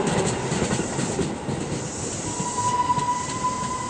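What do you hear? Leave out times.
Tobu 10000 series electric train rolling past as it pulls into the station.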